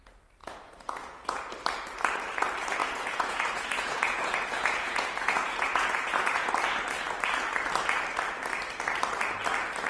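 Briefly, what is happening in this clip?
Audience applauding.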